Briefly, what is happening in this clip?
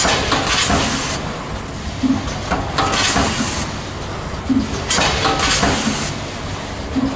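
Automatic rotary pre-made-pouch packing machine running.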